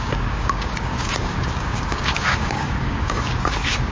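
Pickleball paddles striking the hollow plastic ball, with the ball bouncing on the court during a rally: about half a dozen sharp pocks at uneven intervals over a steady low background rumble.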